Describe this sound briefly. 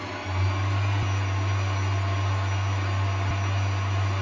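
Stand mixer running on speed 3, its whisk beating eggs for sponge cake batter.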